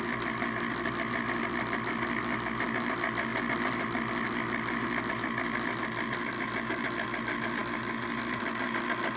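Pellet stove auger gear motor, a ball-bearing type, running on a wooden cutting board that amplifies it: a steady hum with a quite clanky sound. It still works but does not sound the way a healthy auger motor should.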